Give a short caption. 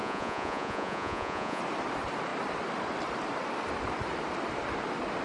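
Steady rush of a fast-flowing river, water running over a shallow rocky riffle.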